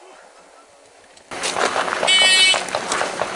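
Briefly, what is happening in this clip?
Handgun fired in rapid strings, with steel targets clanging and ringing briefly when hit.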